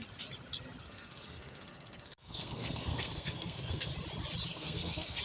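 A cricket trilling, a high, steady, fast-pulsing tone that cuts off suddenly about two seconds in. After that there is only faint outdoor background with a few soft chirps.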